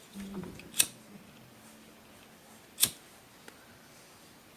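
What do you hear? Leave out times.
Hand wire cutters snipping through motorcycle wiring: four sharp snips spread out.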